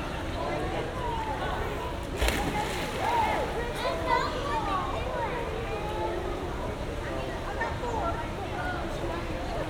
Soundscapes > Urban
Kids playing in a pool at a beachside condo in Southern Alabama. Summer, midday. Splashing